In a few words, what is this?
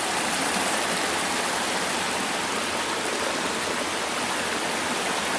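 stream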